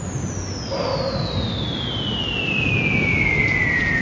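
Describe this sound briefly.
Water drunk from a plastic bottle: handling crinkles and swallows.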